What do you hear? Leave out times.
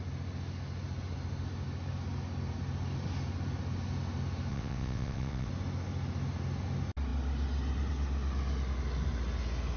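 Well-drilling rig's engine running steadily with a fast pulsing beat while drilling into rock.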